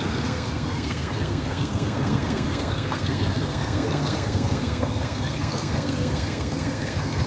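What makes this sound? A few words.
running water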